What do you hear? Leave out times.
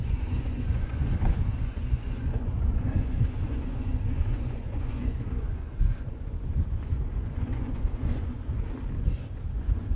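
Mountain bike descending a dirt flow trail: wind buffeting the action-camera microphone as a steady low rumble, with tyres rolling on the dirt and the bike rattling over bumps.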